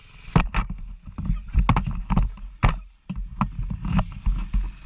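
Scuffle in long grass heard through a body-worn action camera: a rapid, irregular run of thuds and knocks as two men grapple, with grass rustling and the camera being jolted.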